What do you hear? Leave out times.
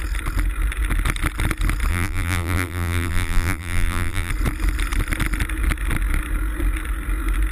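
Mountain bike riding a rough dirt trail, heard through a handlebar-mounted camera: wind buffets the microphone as a steady loud rumble, and the bike's jolts over the ground come through as constant knocks and rattles.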